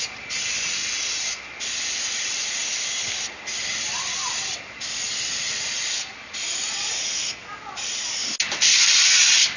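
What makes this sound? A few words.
spray paint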